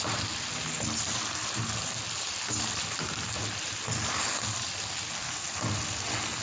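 Mixed vegetables sizzling in a wok as they are stirred with a spatula, with a steady hiss and a few sharp clicks and scrapes of the spatula against the pan.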